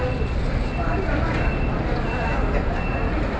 The market is ready for a break finishing cleaning, Binaural recordings, Sony PCM D50+ Soundman OKM II